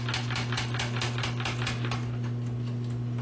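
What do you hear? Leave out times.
A 25-pound Little Giant power hammer.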